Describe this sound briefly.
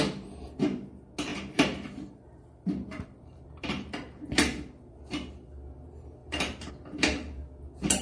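A wrench clicking and scraping on the coupling nut of a braided flexible hose as the nut is tightened onto a toilet tank's inlet.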